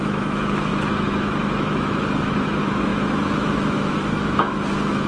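An engine running steadily under the hiss of a fire hose's water jet, with one short knock near the end.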